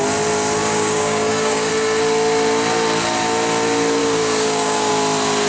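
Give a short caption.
Chevy mega truck's engine at full throttle pulling a weighted sled, loud and steady.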